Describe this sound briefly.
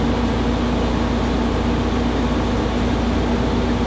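Frigidaire 15,100 BTU window-mounted air conditioner running on high.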